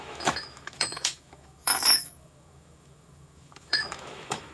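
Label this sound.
drill press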